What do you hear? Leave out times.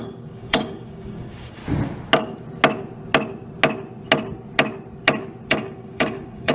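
A hand hammer striking the rusted steel eccentric crank on the driving wheel of a 1937 Porter 0-4-0T steam locomotive: about fourteen ringing metal blows.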